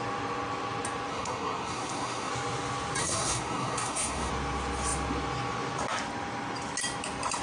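Scattered clinks and taps of a metal wire skimmer and a spoon against a steel pot and a china bowl while cooked sago balls are lifted out and spooned with garlic oil, with one sharp clink about five and a half seconds in and a quick run of taps soon after. A steady faint hum runs underneath.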